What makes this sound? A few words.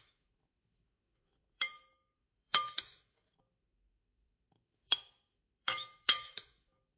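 spoon on bowl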